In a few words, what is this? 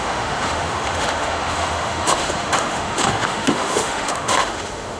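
car door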